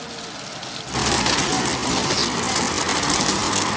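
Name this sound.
motor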